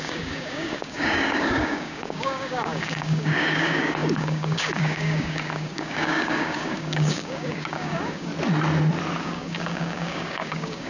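Ice skate blades scraping across clear black lake ice, one long stroke every two to three seconds, with sharp clicks in between.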